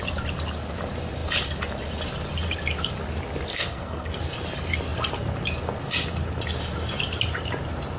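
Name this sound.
simmering pot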